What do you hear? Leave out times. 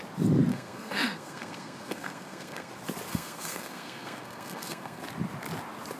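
Footsteps of a person walking on a snowy path, picked up close by a handheld phone, with the rustle of a winter jacket rubbing against it. The steps come as irregular soft crunches and clicks over a steady hiss.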